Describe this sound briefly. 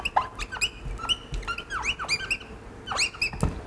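Dry-erase marker squeaking on a whiteboard in a series of short strokes as words are written, with a few light knocks of the marker against the board.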